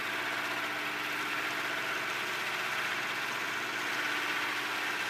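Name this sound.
band saw mill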